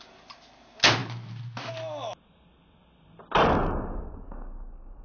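Two gunshots about two and a half seconds apart, each followed by a short echo. The second and loudest is a pump-action shotgun firing a heavy slug.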